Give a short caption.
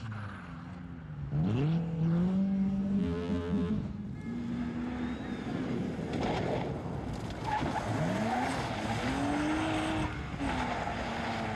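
Several club competition cars driven hard one after another: engines revving high and dropping back over and over as they brake and shift gears. The tyres squeal at times. The sound changes abruptly now and then as one car gives way to the next.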